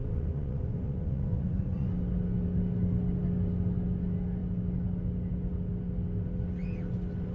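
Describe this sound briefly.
Boeing 737's turbofan engines at taxi thrust heard inside the passenger cabin.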